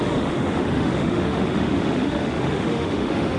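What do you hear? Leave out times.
Dacia Logan driving on an unpaved road, heard from inside the car: steady, loud engine, tyre and wind noise.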